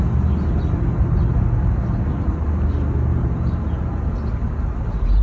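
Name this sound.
ambient noise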